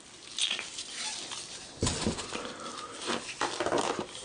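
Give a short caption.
Irregular plastic clicks, knocks and rustling as a laptop battery pack is handled, slid into its bay on the underside of a Toshiba Portege R930 and latched in place.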